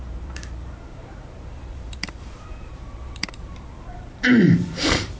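A few sharp computer mouse clicks spread over several seconds, then, louder, two short breathy noises from a person close to the microphone, about half a second apart.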